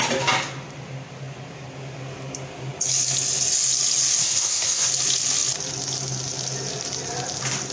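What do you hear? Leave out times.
Hot oil sizzling in a pan with a few cumin seeds.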